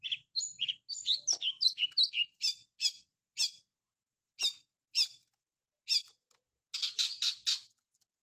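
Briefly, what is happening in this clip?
Caged long-tailed shrike singing in a continuous stream.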